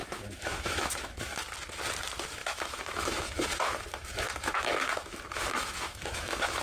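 Plastic parcel packaging, a black courier pouch and the wrapping inside it, being crinkled and pulled open by hand: continuous rustling with irregular sharp crackles, a few of them louder.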